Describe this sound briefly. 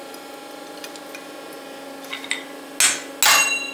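Hammer blows on a hot steel axe head on an anvil: a few heavy strikes.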